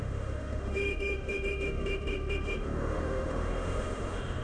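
Horn tooted in a quick run of short, evenly spaced beeps, about five a second, stopping and starting again. Under it is the steady low rumble and wind noise of the motorcycle ride.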